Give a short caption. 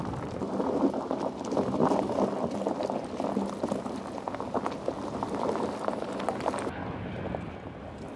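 BMW X3 G45 prototype driving slowly over loose gravel and rock.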